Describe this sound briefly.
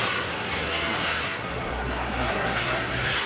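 A large diesel bus engine idling with a steady low hum, under a broad wash of crowd and station noise.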